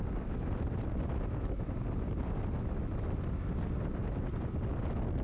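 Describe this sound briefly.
Wind buffeting the microphone on a moving motorcycle, a steady loud rush with road and engine noise underneath.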